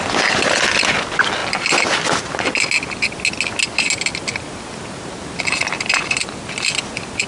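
Rustling with a run of small clicks and clinks, as of gear being handled, busiest in the first half and sparser later on.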